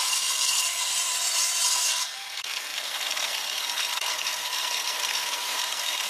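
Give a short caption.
Power Kraft 10-inch radial arm saw running at full speed with a steady high whine.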